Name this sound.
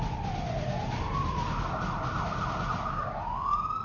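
explosion and siren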